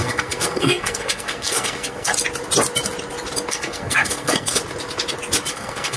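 A man eating close up: scattered chewing and mouth noises on crisp fried food, with small clicks of chopsticks against a porcelain bowl, over a faint steady hum.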